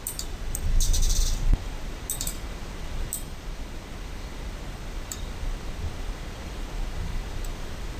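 Computer mouse clicking: a quick cluster of clicks about half a second in, then a few single clicks spaced out over the next few seconds.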